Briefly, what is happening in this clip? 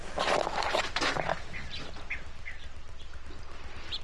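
Birds chirping and calling at a desert bird blind's feeder and water, mixed with scattered clicks and rustles.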